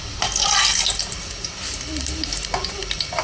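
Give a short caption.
Plantain dough pastries frying in a pan of hot oil, with a metal slotted spatula scraping and clinking against the pan as pieces are turned and lifted out. Sharp clinks come at irregular moments throughout.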